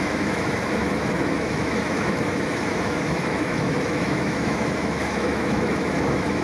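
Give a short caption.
Museum-preserved Morgan-type feathering paddle wheel with iron paddles, turned by an electric motor. It runs steadily, giving an even, continuous mechanical noise.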